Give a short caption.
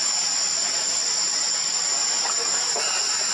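Steady insect chorus of two constant high-pitched drones.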